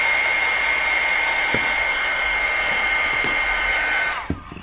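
Handheld craft heat tool blowing steadily with a high whine, drying wet acrylic paint on a paper tag. It is switched off about four seconds in and winds down with a falling tone.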